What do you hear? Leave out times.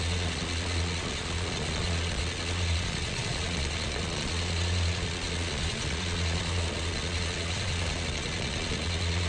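Tractor engine and a PTO-driven Allis-Chalmers All-Crop 60 pull-type combine running together while harvesting soybeans: one steady, unbroken machine sound with a strong low hum.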